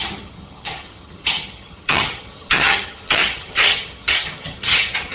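Footsteps walking toward the room at a steady pace of a little under two steps a second, faint at first and clearly louder from about one and a half seconds in as they come closer.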